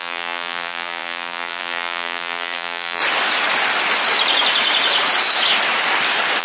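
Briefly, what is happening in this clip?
Shallow rocky stream running over stones, a steady rush of water, with small birds singing short high trills now and then.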